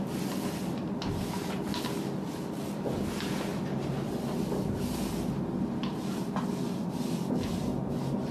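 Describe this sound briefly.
A small paint roller rolling a clear finish over a pine end-grain board, a repeated rubbing and swishing of the roller against the wood, over a steady low hum.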